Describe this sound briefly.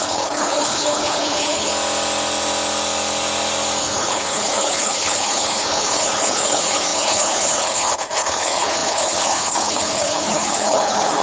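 Portable electric air compressor running steadily: a constant motor hum with a hiss of air.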